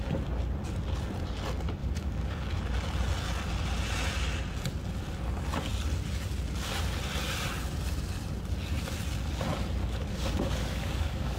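Soapy sponges loaded with soap and powder paste being squeezed in rinse water: a soft wet squishing that swells twice, with a few sharp clicks.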